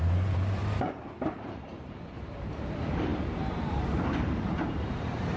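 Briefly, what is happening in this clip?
Steel linkspan and ramp plates clanking and banging under the wheels of cars driving onto a ferry.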